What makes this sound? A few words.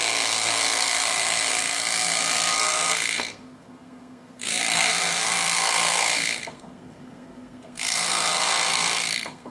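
pneumatic graver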